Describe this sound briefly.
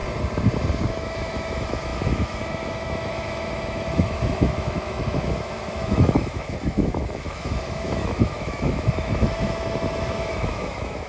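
Diesel engine and hydraulics of a 2015 Tigercat 875 log loader running while the boom and grapple are worked, its steady drone overlaid with whining tones that rise and fall as the hydraulics move. Irregular low thumps and knocks come through throughout.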